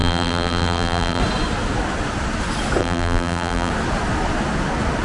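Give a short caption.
Steady street traffic noise with a low rumble of wind on the microphone from riding.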